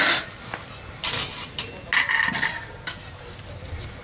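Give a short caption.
A wire grill rack and a steel knife clinking and clanking against a stainless steel wood-gas camping stove: several sharp metallic strikes with short ringing.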